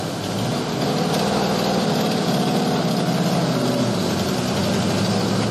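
A vehicle engine idling steadily, with a short click right at the start.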